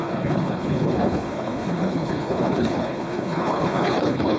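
Thunder rumbling over the steady noise of a car driving on a wet road in rain, heard from inside the car, with a brief louder noise about four seconds in.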